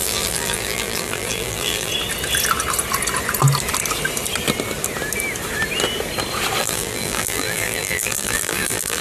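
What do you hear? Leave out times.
Water poured and dripping from a plastic bottle into a cooking pot on a gas canister camping stove, with irregular splashes, drips and clicks.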